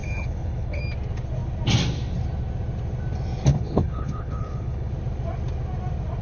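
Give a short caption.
Truck's diesel engine running steadily at low revs, heard from inside the cab.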